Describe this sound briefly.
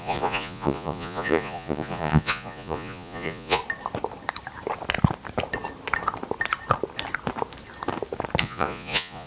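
Close-up wet mouth sounds of eating soft milk-caramel ice cream: smacking, sucking and chewing with sharp clicks.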